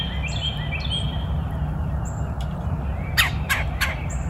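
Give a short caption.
Crows cawing in about five bouts of quick repeated calls, with a few sharp clicks between them. A steady low rumble runs underneath.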